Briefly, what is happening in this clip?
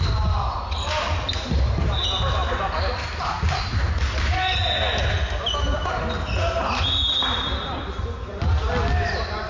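Indoor volleyball game: the ball being hit and bouncing off the floor with frequent sharp knocks, sneakers squeaking briefly on the wooden court, and players calling out, all echoing in a large sports hall.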